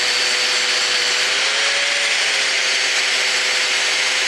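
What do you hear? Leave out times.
Angle grinder with a flap disc grinding metal: a steady motor whine over a dense hiss of abrasive on steel, its pitch lifting briefly a few times. This is the finishing pass on the part, with the flap disc used for smoothing.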